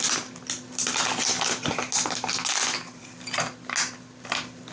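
Small plastic bags of resin miniatures being handled: quick crinkles and light clicks, several a second, thinning out after about three seconds.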